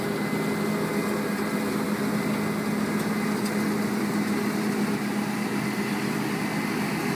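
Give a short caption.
New Holland TC5080 combine harvester running steadily while cutting and threshing wheat.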